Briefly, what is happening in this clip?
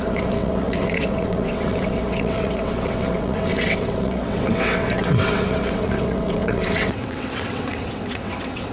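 A cat biting and chewing kernels off a corn cob, with scattered small crunches and clicks.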